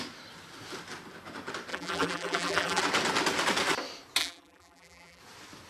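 Gloved hand stirring the white electrolysis bath mixture in a plastic tray: a fast, rhythmic scratching for about two seconds, with a sharp knock before it and another just after.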